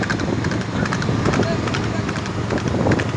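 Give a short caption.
Ponies galloping on an asphalt road: a rapid, continuous clatter of hoofbeats from several animals, with voices over it.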